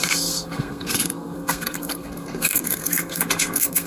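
A raw egg being cracked and its shell pulled apart over a bowl: a brief rustle, then a few sharp cracks and clicks, the loudest about three seconds in, over a faint steady hum.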